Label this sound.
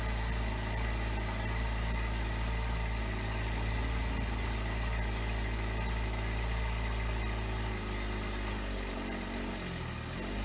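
car engine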